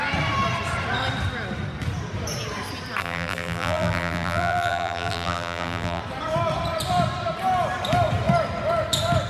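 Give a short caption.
Basketball being dribbled on a hardwood gym floor amid players' and onlookers' voices, with the echo of a large hall.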